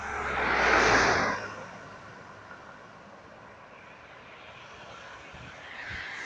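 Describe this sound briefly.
Cars passing by on a highway, three separate pass-bys of tyre and engine noise.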